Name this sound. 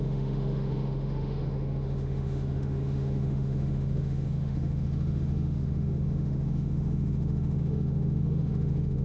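helicopter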